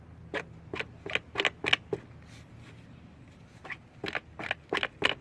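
Bottle of polishing compound being handled to dispense polish onto a pad: a run of short, sharp clicks and squirts in two bursts, each of five or six quick sounds.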